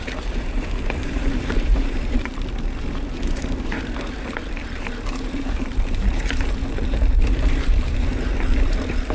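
Mountain bike rolling fast along a dirt singletrack, heard from a camera on the bike: a steady tyre hum over gusty wind rumble on the microphone, with scattered sharp clicks and rattles from the bike over the rough ground.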